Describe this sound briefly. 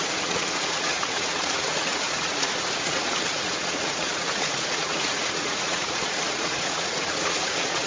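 Water gushing from a pipe into a concrete hatchery pond, splashing steadily with an even rush of water.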